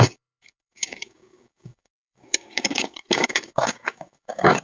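Rubber floor mat being handled and laid into a car's footwell: a soft knock near the start, then from about halfway a quick run of scraping, crackling clicks.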